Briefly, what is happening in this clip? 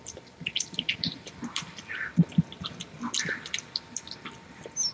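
Calico mother cat eating wet food from a stainless steel bowl: irregular wet chewing smacks and clicks.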